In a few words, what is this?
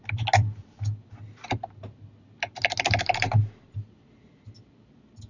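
keyboard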